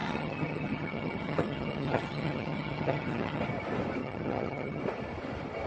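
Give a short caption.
Tezgam Express passenger coaches running, heard from an open coach doorway: a steady rumble with the wheels clicking over rail joints.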